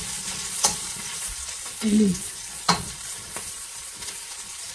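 Garlic and onion sizzling in hot oil in a wok while they brown, with a metal spatula clinking against the wok three times in the first few seconds of stirring.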